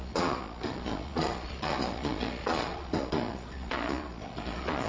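Wet chewing and lip-smacking with food held in the mouth: about eight sharp smacks at irregular intervals, roughly one every half second to second.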